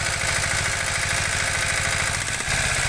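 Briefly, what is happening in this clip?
Piaggio Ape three-wheeler's single-cylinder engine running steadily at idle after a full rebuild. The sound stays even.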